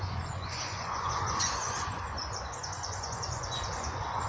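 Small birds chirping high and, about halfway through, a rapid high trill of some ten notes, over a steady low rumble.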